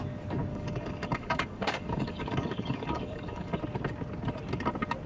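Scattered light metallic clicks and knocks as the wing nuts holding the removable bar across a boat's engine compartment are turned off by hand and the bar is worked loose, with a few sharper knocks about one and a half seconds in and near the end.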